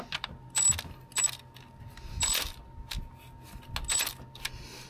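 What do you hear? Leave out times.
Scattered sharp metal clicks and clinks, some with a brief ring, from a socket wrench and extension working the bolt of a camshaft position sensor in the engine bay.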